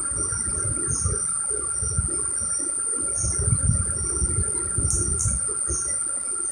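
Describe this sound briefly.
Crickets chirping.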